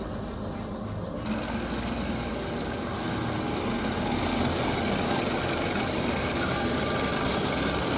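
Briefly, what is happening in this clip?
Heng Long 1/16 Leopard 2A6 RC tank running through a shallow muddy puddle: a steady mechanical drive sound with water churning around the tracks.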